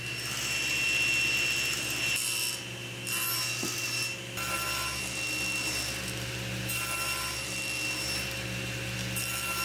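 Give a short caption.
Table saw running with a steady hum as a board clamped to a crosscut sled is passed over the blade to cut a tenon.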